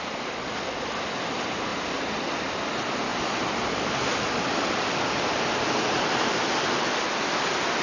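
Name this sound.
ocean waves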